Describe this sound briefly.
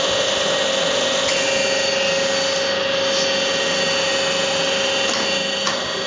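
Special-purpose milling machine running: a steady motor hum with a high ringing whine above it. The hiss on top changes a couple of times as the machine works.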